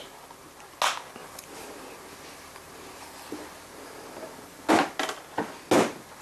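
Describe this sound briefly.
Sharp knocks and clicks of objects being handled on a kitchen counter.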